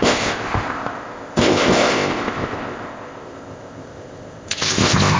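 Aerial firework shells bursting: a small bang at the start, the loudest bang about one and a half seconds in, and another near the end. Each dies away over a couple of seconds.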